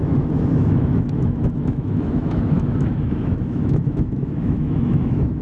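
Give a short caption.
Car driving: steady low road and engine noise.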